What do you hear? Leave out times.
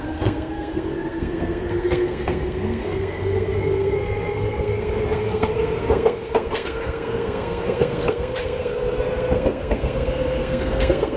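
Seibu 2000 series electric train running.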